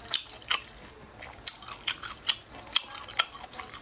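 Close-miked chewing of octopus: about seven sharp, wet mouth clicks and smacks at irregular intervals.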